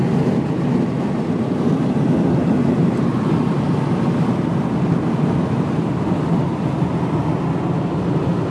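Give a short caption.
Steady road and wind noise inside a car cruising at highway speed: an even rush of tyres and air with no changes.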